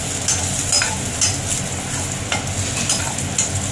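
Chopped garlic and ginger sizzling in hot oil in a kadhai, with a steady hiss, while a metal slotted spatula stirs them and clicks and scrapes against the pan repeatedly, about every half second.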